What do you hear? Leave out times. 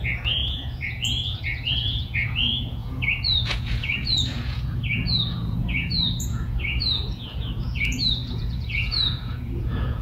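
Northern cardinal singing. It gives phrases of quick repeated whistled notes.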